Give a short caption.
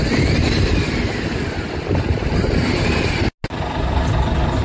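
Scania R580's V8 diesel engine idling steadily, a low even rumble.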